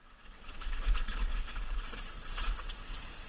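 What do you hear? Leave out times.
Mountain bike descending a rough dirt singletrack, heard through a helmet camera: a steady low rumble of wind and trail vibration on the microphone with faint rattles and ticks from the bike.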